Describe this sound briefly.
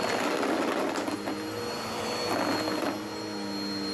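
Upright vacuum cleaner running on carpet with a steady motor hum. Several times it breaks into bursts of rattling and crackling as hard little pencil-cap erasers are sucked up through the nozzle.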